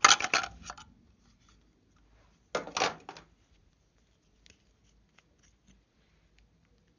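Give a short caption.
Hard plastic toy containers being handled.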